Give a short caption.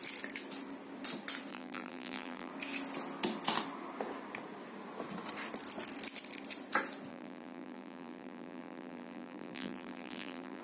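A foil-wrapped candy being batted and skittered about by a cat: scattered clicks, taps and wrapper crinkles on a hard floor.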